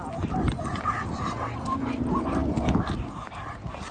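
Dogs giving faint whines and yips, over a steady low rumble.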